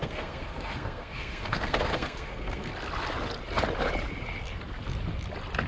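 Wind buffeting the microphone over water sloshing against the side of a small open boat in rough water, while a small spinning reel is cranked.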